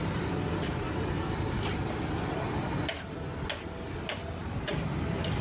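Metal spatula scraping and clanking against a large wok of fried rice being stir-fried, over a steady rumbling background. Four sharp clanks come about half a second apart a little past the middle.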